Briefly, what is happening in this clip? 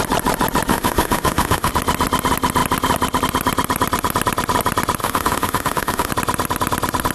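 Retrol HM01 single-cylinder four-stroke model engine running.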